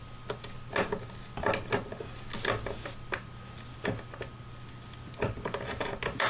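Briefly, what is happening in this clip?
Hand-held Phillips screwdriver turning a screw through a plastic skateboard rail into the deck: faint, irregular clicks and scratchy turning strokes.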